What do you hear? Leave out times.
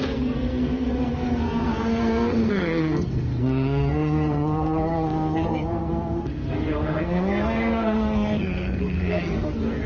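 Race car engines on a dirt track revving hard, their pitch climbing and dropping again and again as the cars accelerate and lift off through the corners.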